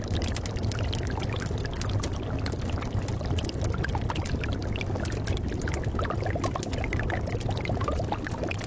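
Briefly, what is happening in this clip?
A cauldron of liquid bubbling steadily, layered with the small pops and crackles of a wood fire beneath it and a low steady rumble.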